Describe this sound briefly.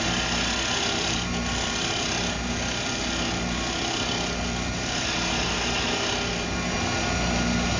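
Wood lathe running while a hand-held turning tool cuts a sugar maple pen blank: a steady motor hum with a scraping, shaving noise.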